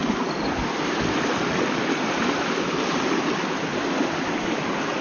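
Steady rushing of a muddy creek flowing fast.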